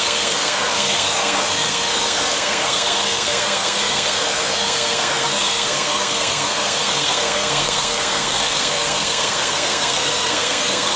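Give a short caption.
Vacuum cleaner running steadily with its hose nozzle held against a duck's feathers: an even rushing hiss of suction over a faint motor hum.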